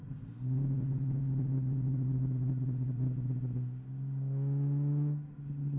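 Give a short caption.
Ford FG Falcon XR6's 4.0-litre straight-six running through an aftermarket exhaust while driving.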